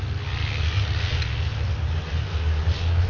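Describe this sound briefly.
A pack of sidecar motocross outfits racing past under full throttle, their motorcycle engines running hard.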